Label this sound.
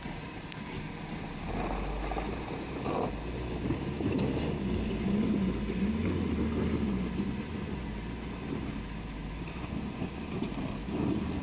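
car engine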